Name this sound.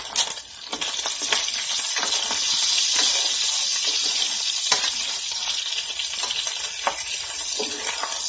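frying pork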